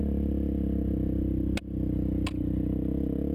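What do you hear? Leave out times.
Sport ATV engine running hard up close from on board, its pitch rising and falling as the throttle is worked, with clatter from the quad jolting over rough ground and a few sharp knocks.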